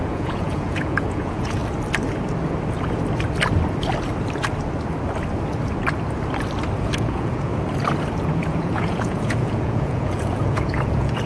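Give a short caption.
Kayak paddling: water dripping, trickling and splashing off the paddle blades with each stroke, with small clicks along the hull.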